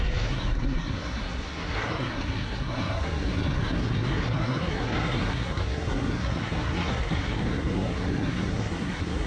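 Distant jet engine noise from a Solaseed Air Boeing 737-800 rolling out on the runway just after touchdown, mixed with heavy wind rumble on the microphone.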